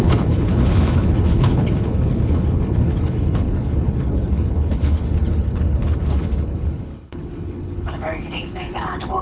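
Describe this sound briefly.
Airliner cabin noise in an Airbus A330-900neo landing: a steady low rumble of airflow and its Rolls-Royce Trent 7000 engines.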